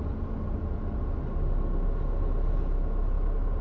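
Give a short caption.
A car driving slowly, heard from inside the cabin: a steady low rumble of engine and tyres.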